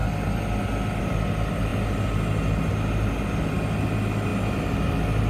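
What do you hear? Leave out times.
JCB 535-125 telehandler's diesel engine running steadily while the hydraulics lower and retract its telescopic boom.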